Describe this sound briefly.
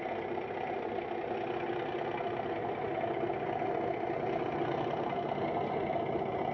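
Bachmann Class 37 model locomotive's Coastal DCC sound decoder playing a heavy diesel engine sound through its EM1 speaker as the train runs, the engine note rising and falling.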